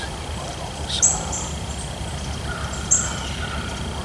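Woodland ambience: a short, very high bird chirp twice, about two seconds apart, over a steady high-pitched drone and a low rumble.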